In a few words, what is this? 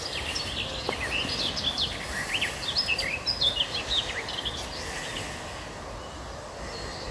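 bird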